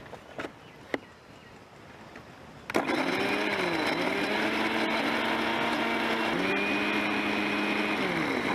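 A few knocks as the jar is handled on its base, then an electric mixer grinder starts about two and a half seconds in and runs loudly, grinding ripe chillies, garlic, lemon juice and oil into a wet paste. The motor's pitch dips and recovers twice, then it winds down near the end.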